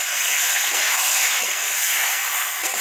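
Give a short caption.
Potatoes, aubergine and onion sizzling in oil in a wok while a spatula stirs them, with occasional short scrapes and clicks of the spatula against the pan.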